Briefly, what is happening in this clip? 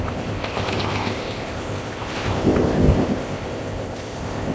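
Wind buffeting the microphone in gusts over gently lapping sea water.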